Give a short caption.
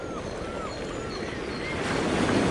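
Forest ambience with many birds singing and chirping, changing abruptly a few times.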